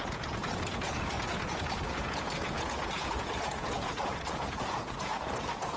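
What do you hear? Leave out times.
Horses' hooves clopping on stone paving in a steady, dense run of hoofbeats as a horse-drawn chariot passes.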